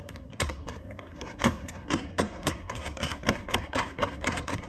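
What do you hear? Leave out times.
Small hand screwdriver turning an M2x8 self-tapping screw into a plastic wing-strut mount on a foam model airplane.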